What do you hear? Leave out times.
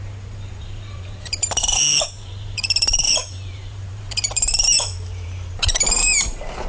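Spider monkeys calling.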